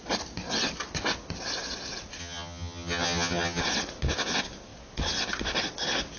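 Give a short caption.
Blue Nataraj ballpoint pen drawing on paper: scratchy strokes in quick runs, broken by short pauses, with a few soft knocks.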